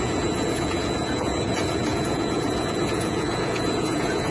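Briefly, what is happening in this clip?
Lab twin-screw food extruder running: a steady mechanical drone with a thin, constant high whine over it. A few light clicks.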